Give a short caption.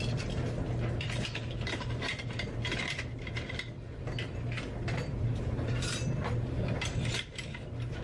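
Metal kitchen utensils, tongs among them, clinking and rattling as they are handled and sorted into a utensil crock, with a steady low hum underneath.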